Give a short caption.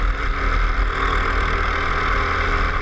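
Go-kart engine running continuously, heard from on board the kart, its pitch rising and falling gently as the throttle is worked through the corners.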